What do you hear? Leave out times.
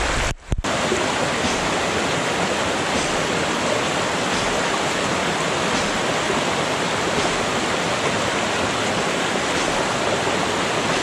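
Fast mountain stream rushing over rocks.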